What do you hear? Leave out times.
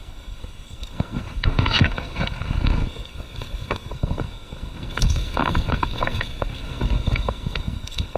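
Irregular splashes, clicks and knocks from a wading angler handling a spinning rod and reel and dipping a landing net into shallow stream water, over a low rumble.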